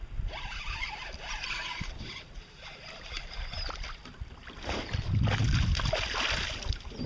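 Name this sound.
fish splashing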